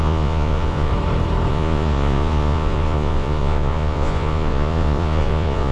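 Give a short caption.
Motorcycle engine running on the move, with road and wind noise.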